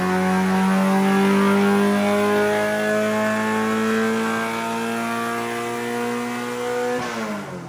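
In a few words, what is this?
car engine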